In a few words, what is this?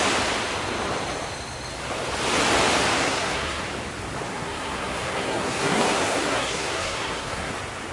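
ocean waves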